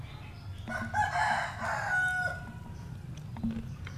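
A rooster crows once, starting about a second in and lasting about a second and a half.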